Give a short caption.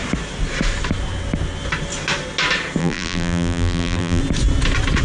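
Raw whole chicken being patted dry with paper towels on a wire rack: irregular light knocks and clicks as the bird and rack are handled, with short rustles of paper towel.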